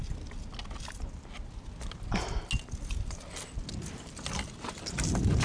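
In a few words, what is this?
branches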